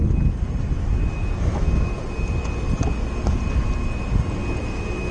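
Steady low rumble aboard an offshore fishing boat, with a faint, steady high tone running through it.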